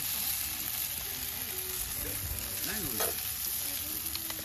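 Edamame pods sizzling steadily in a skillet over a wood fire.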